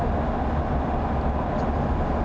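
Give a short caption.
Steady road and engine noise heard inside a moving vehicle's cabin: an even low rumble with a hiss over it, unchanging throughout.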